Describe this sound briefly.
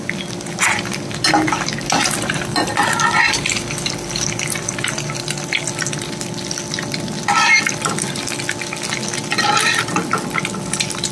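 Metal slotted spatula scraping and tapping in an aluminium frying pan as fried egg is lifted out onto a glass plate, with scattered sharp clicks and scrapes over a light steady sizzle of hot oil.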